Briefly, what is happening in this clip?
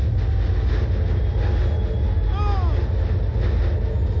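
A steady low rumble runs throughout.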